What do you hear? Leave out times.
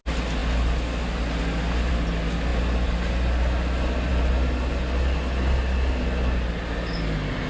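Jeep Wrangler JL driving slowly over a dirt trail: a steady low engine sound whose pitch rises and falls several times as the throttle changes.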